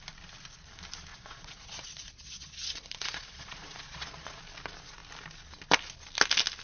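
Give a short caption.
Blocks of gym chalk (magnesium carbonate) being broken and crumbled by hand: continuous soft crunching and crumbling, with a few sharp snaps as pieces break apart.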